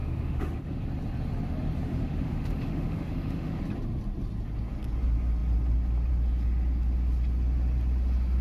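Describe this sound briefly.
Hino truck's diesel engine running steadily at cruising speed with tyre and road noise, heard from inside the cab.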